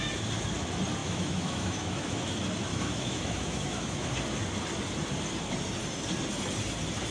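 Children's car carousel turning, its ride vehicles and rotating platform giving a steady rolling rumble.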